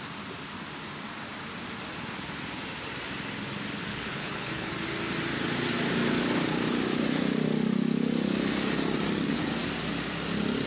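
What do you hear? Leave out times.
Road traffic.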